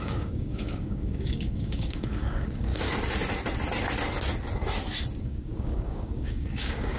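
Handling noise from a handheld camera carried through a shop: scattered clicks and rustles over a steady low rumble.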